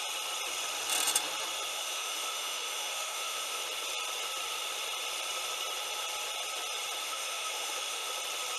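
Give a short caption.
Homemade mini metal lathe driven by a 24 V motor, running with a steady whine while the tool bit turns down a piece of aluminum stock, cutting smoothly.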